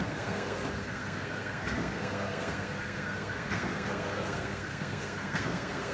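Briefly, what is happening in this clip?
Industrial screen printing press running.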